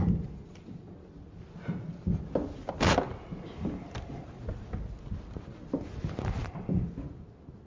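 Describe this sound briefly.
Whiteboard eraser and marker at work on a whiteboard: light scuffs and taps.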